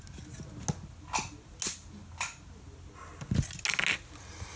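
A few sharp snaps and clicks from a handheld spot welder as its probes are pressed onto tin and fired from the foot pedal; the loudest comes about two seconds in, then a quick run of them near four seconds. The welds are not taking, which the user suspects is because the capacitors are not yet fully charged.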